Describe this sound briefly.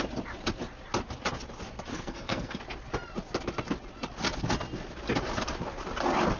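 Cardboard shipping box being opened by hand: irregular scrapes, taps and rustles of cardboard and tape.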